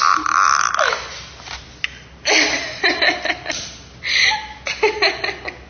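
A woman's voice imitating the clicking, rasping growl of a Last of Us 'clicker' zombie: a harsh rasp that drops away about a second in. She then breaks into several bursts of laughter.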